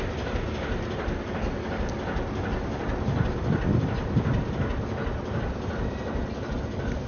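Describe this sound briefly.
Passenger train coaches rolling slowly past with a steady low rumble of wheels on rails. Knocks come as the wheels cross rail joints.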